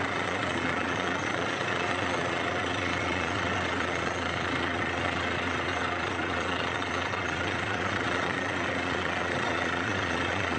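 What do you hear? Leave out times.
Truck-mounted borewell drilling rig running while it drills: a loud, steady engine drone holding one pitch under dense machine noise.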